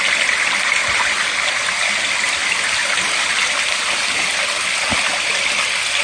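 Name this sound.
stream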